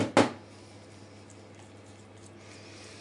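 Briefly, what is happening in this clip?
Pastry brush dabbing and scraping in a small ceramic ramekin of spice marinade and being set down on a stainless steel counter.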